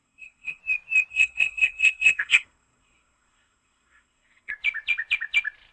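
A bird calling: a run of about nine quick, even, high notes that ends in a downward slur, then after a pause of about two seconds a shorter phrase of four notes.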